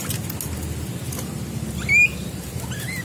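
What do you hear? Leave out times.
Guinea pig squeaking.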